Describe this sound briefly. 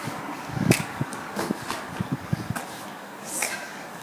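Scattered light taps and thumps of burpees on foam floor mats: hands and feet landing, and the landings of the jumps.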